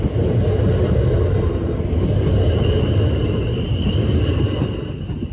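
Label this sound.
train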